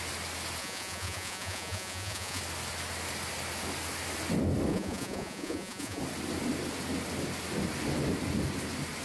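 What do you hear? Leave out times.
Heavy rain pouring steadily.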